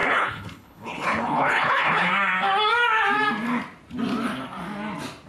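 Shiba Inu dogs play-fighting, growling and barking, with one long, wavering vocal in the middle that rises in pitch before falling back.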